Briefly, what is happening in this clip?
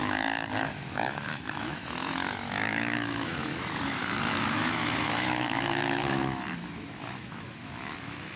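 Motocross bike engines racing on a dirt track, revving hard and easing off again and again, their pitch climbing and dropping with the throttle.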